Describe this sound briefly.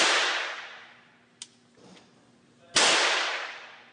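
Pump-action shotgun fired repeatedly in an indoor range.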